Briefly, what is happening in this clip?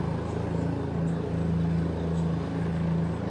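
Helicopter hovering nearby, its engine and rotors making a loud, steady, unbroken low hum.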